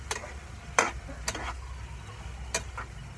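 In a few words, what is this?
stirring pan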